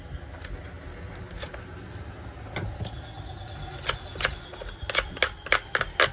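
Metal tool and parts clicking and scraping against a chainsaw's metal housing during disassembly. The taps are scattered at first and come thick and fast near the end, over a steady low rumble.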